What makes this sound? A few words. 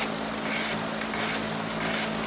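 chair cane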